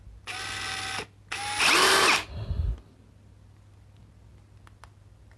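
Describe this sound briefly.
Parkside Performance PDSSAP 20-LI A1 cordless impact driver, with a 20 V brushless motor, run free with no load in five short trigger pulls.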